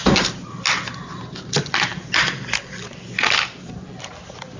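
A run of sharp clicks and knocks, about six in the first three and a half seconds, from an orange plastic slime tub and its lid being handled and set against the table.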